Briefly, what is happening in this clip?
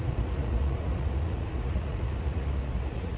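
Steady low rumble of a car driving: road and engine noise.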